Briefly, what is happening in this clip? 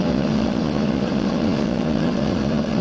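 Heavy diesel engines of a Cat D6R bulldozer and a Cat 320D excavator running together in a steady, unbroken drone.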